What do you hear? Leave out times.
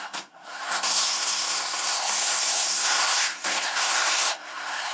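Tin wind-up toy.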